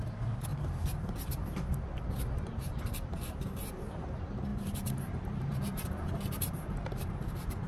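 Kitchen knife cutting and peeling a firm guava held in the hand: irregular crisp scrapes and small clicks as the blade shaves the skin and slices the flesh, over a low steady background rumble.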